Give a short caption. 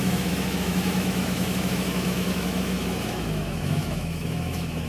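Kubota tractor's diesel engine running steadily under load while it pulls a rotary tiller through a wet rice paddy.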